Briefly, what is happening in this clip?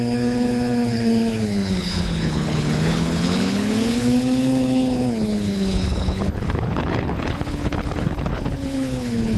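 FPV multirotor drone's electric motors and propellers whining, the pitch swooping up and down as the throttle changes.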